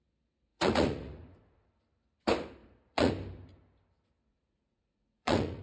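Gunshots on an indoor range: five sharp reports at uneven spacing, two in quick succession about a second in, then single shots, each ringing off in the enclosed range. The last report cuts off abruptly.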